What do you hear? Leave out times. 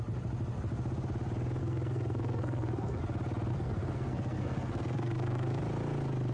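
Honda Monkey 125's air-cooled single-cylinder four-stroke engine running steadily under way.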